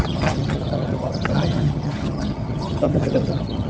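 Indistinct talking in the background, with a few light clicks.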